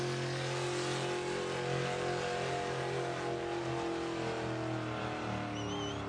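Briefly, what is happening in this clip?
Super Stock diesel 4x4 pickup at full throttle dragging a weight-transfer pulling sled.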